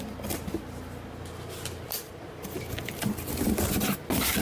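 Small knife slitting the packing tape on a cardboard box, with sparse light clicks and scrapes. About four seconds in, louder, continuous cardboard rustling and scraping begins as the box is opened.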